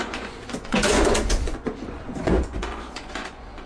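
Plastic lid of an Igloo 28-quart thermoelectric cooler being handled and shut: a short rattle of handling about a second in, then the lid closing with a single thump about two and a half seconds in.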